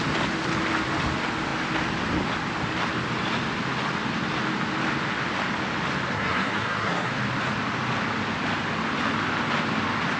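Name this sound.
vehicle engine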